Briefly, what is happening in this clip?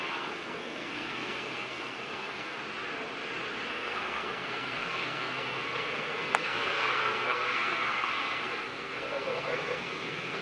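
Royal Navy Westland Sea King rescue helicopter's rotor and twin turboshaft engines running as it lifts off and flies away low.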